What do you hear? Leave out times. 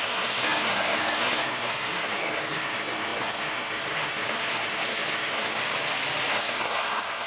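Model trains running on a model railway layout close to the microphone: a steady, even rattle and hum of wheels on the track and small electric motors.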